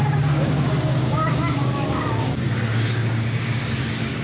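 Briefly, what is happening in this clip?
Engine-driven sheet-metal cutting machine running with a steady low drone while it works through a steel plate.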